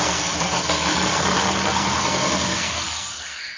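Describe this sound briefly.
Turbocharged Subaru EJ22 flat-four running loud on its first start after the turbo relocation, its revs rising and falling.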